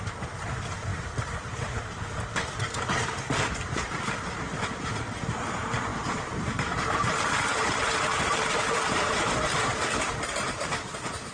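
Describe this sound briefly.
Rail bike's steel wheels rolling along old, worn track, with irregular clicks and knocks as they cross rail joints.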